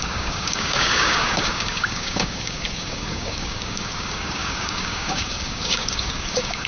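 Scattered small clicks and wet handling noises as hands grip and work a freshly caught eel-like fish in a small boat, over a faint steady background of water and boat noise.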